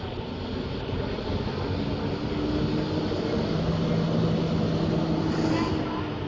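A heavy motor vehicle's engine running close by with a steady low hum, getting louder over several seconds and then dropping off shortly before the end.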